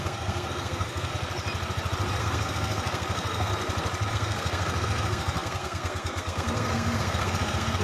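Motorcycle engine idling steadily with a fast, even beat.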